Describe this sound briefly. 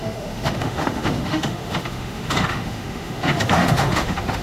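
Diesel backhoe loader at work in soil: an engine rumble with repeated sharp metallic clanks and knocks from the bucket and arm. A steady whining tone is heard at times.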